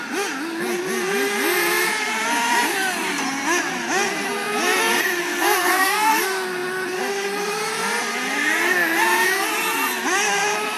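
Nitro engines of 1/8-scale Losi late model RC cars revving on a dirt oval, their high-pitched whine rising and falling over and over as they brake and accelerate through the turns, with several engines overlapping.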